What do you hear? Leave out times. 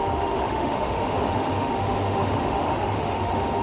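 Interior running noise of a Siemens C651 metro train car: a steady rumble and rush from the wheels and running gear as the train travels at an even speed.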